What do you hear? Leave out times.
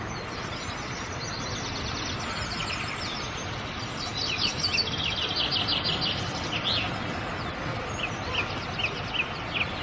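Birds chirping over a steady distant rumble from a slow-moving Class 47 diesel locomotive.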